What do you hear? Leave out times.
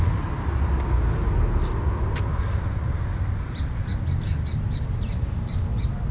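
Steady low rumble of road traffic.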